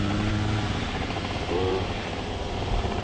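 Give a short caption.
Two-stroke moped engines running hard on a dirt trail, the pitch rising and falling again and again as the throttle opens and closes, over a steady low drone.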